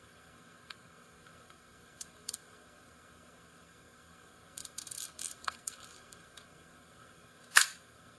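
Ihagee Exakta VxIIb's focal-plane shutter releasing once with a single sharp snap about seven seconds in, on the T setting, where it opens and stays open. Before it come faint clicks and handling noise from the camera body.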